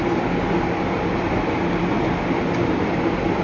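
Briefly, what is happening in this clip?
Steady machine hum with an even rushing noise that does not change.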